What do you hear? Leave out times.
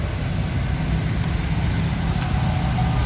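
A steady low rumble with no clear pitched source.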